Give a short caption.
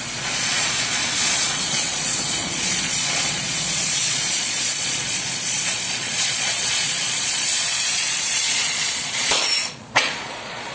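Gas cutting torch hissing steadily as its jet cuts through thick steel plate.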